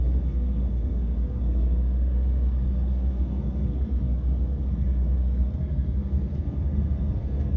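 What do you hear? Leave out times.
Cabin noise inside an Embraer 190 airliner descending on approach: the steady roar of airflow and its turbofan engines.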